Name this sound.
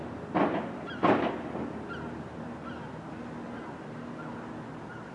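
bird call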